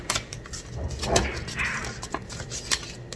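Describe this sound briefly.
A sheet of paper being folded and creased by hand: faint, irregular crinkling with light clicks and taps as the fold is pressed.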